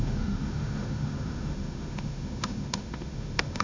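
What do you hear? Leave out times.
Steady low rumble of a heavy thunderstorm downpour with gusty wind.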